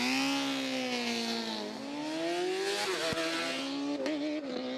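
Racing superbike engine at high revs, pulling away hard. Its pitch climbs and drops sharply twice as it shifts up through the gears.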